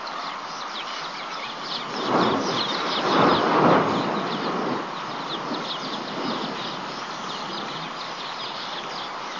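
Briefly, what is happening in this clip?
Birds chirping and calling over a steady outdoor background.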